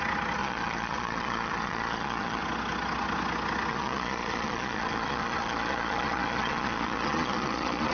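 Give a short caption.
Warm Detroit Diesel Series 60 12.7-litre inline-six diesel running on an engine stand.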